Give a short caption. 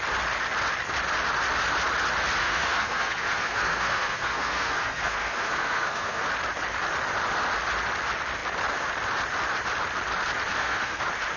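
Wind rushing over the microphone of a camera on a motorcycle moving at road speed: a steady, dense hiss, with no engine note standing out.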